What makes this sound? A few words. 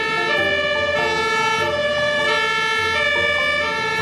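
siren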